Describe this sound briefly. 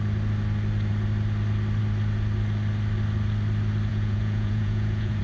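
A light biplane's piston engine and propeller droning steadily in level flight, a low even hum with a rush of air over the wing-mounted microphone.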